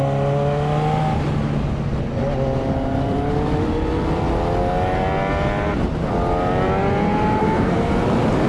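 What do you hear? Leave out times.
Onboard sound of a 2010 Yamaha FZ1-N's inline-four engine under way, with heavy wind rush on the microphone.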